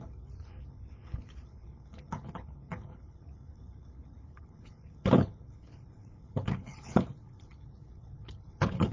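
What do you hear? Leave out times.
Scissors trimming tulle ends on a wreath, mixed with handling of the wreath: about a dozen short, irregular snips and knocks.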